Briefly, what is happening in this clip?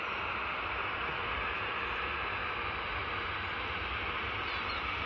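Distant jet engines of a Ryanair Boeing 737 running at high power for takeoff, a steady, even roar.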